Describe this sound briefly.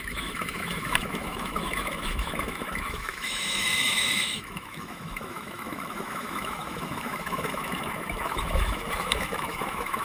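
Underwater sound through a camera housing: a scuba diver's regulator exhausting.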